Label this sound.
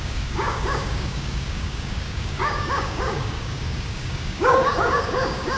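dog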